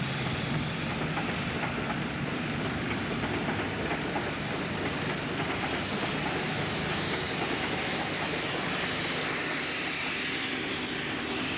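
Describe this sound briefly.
InterCity 125 (HST) train running past, its Class 43 power cars' Paxman Valenta diesel engines giving a steady low rumble under a high turbocharger whistle.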